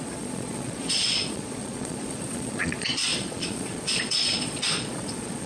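A metal bottle cap batted by a cat across a wooden floor: a short scrape about a second in, then a run of sharp metallic clicks and clinks between about two and a half and four and a half seconds in.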